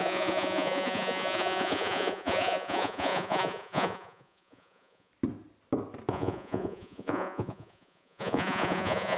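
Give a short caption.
Handheld drill driving 4-inch screws through a wooden corbel into the wall in several trigger pulls: long runs in which the motor's pitch sags under load and recovers, with short stop-start bursts between them. The drill is being pushed past its limit on this job and gives out.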